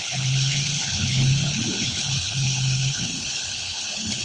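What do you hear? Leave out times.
Steady hiss of mixed vegetables sizzling in a metal pot over a strong wood fire.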